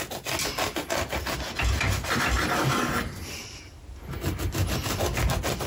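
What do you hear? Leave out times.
Knife sawing back and forth through a loaf of multigrain bread on a wooden cutting board, in three runs of quick strokes with short pauses between.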